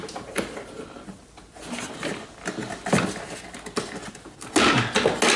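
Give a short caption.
Irregular clicks, taps and knocks of hands working at the plastic air filter housing cover and cables in an engine bay, freeing the cover's last bolt.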